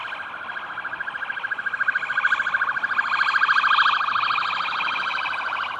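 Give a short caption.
Sirens of a police escort.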